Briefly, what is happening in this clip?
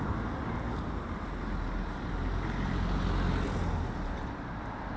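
Street traffic: cars driving past, a steady rush of engine and tyre noise with a low rumble.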